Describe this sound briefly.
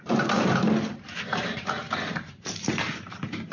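Snow blower's metal auger housing being worked loose and split from the engine and drive frame: a run of irregular clunks, scrapes and rattles of sheet-metal parts.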